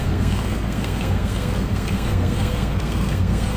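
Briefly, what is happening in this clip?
Epson L805 inkjet printer working through an ID-card print on its card tray: a steady mechanical whir with a low hum and faint, evenly repeated ticks.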